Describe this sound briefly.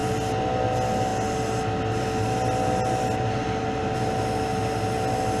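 Spray booth exhaust fan running: a steady drone with a few held tones over a low hum, unchanging throughout.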